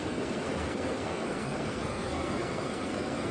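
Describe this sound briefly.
Mountain stream rushing over rocks.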